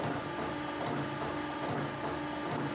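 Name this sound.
hydraulic press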